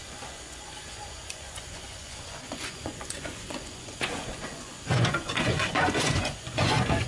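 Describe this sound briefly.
Split firewood sticks knocking and clattering against brick and each other as they are fed into a brick wood stove's firebox, in several clusters.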